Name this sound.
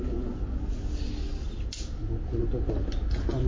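hand tools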